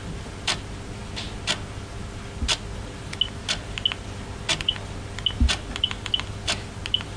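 Clock ticking steadily, once a second. In the second half, short high chirps fall between the ticks, and there is a soft low thud a little past the middle.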